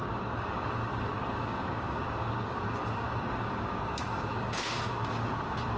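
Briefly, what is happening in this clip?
Steady rushing hum of a glassblowing workshop's furnace and burners, with a few sharp clinks of metal hand tools against the glass and bench.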